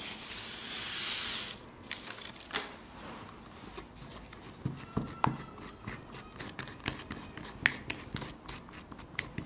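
Silicone spatula stirring a thick, creamy cheesecake filling in a glass bowl: quiet wet squishes and small clicks of the spatula against the glass. A steady hiss of about a second and a half comes shortly after the start.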